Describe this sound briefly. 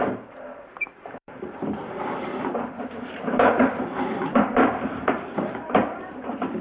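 Sewer inspection camera's push cable being pulled back out of the pipe and fed onto its reel, with a steady run of irregular clicks, knocks and rattles over a low hum.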